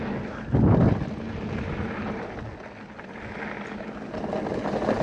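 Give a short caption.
Mountain bike rolling fast down a dirt and gravel trail: a steady rush of wind on the camera's microphone mixed with tyre noise on the dirt, with a few louder knocks and rattles from bumps along the way.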